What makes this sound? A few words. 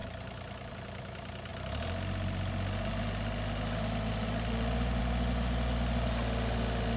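excavator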